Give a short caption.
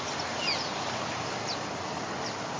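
Steady wash of small waves along a tropical beach.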